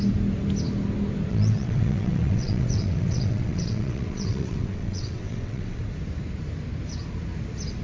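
Outdoor ambience: a steady low rumble under short, high bird chirps that repeat irregularly a few times a second, with a faint steady high whine above.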